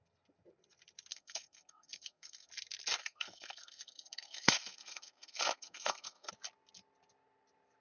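A trading card pack's foil wrapper being torn open and crinkled by hand: a run of crackling from about half a second in, with one sharp, loudest crack a little after the middle, dying away about a second before the end.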